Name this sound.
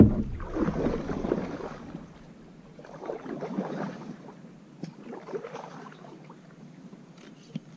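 kayak paddle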